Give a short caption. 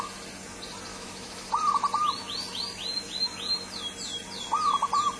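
Zebra dove (perkutut) cooing.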